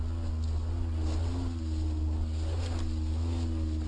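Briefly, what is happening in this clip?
Subaru Forester's flat-four engine working hard under load up a steep off-road climb, a loud low drone whose pitch wavers up and down with the throttle.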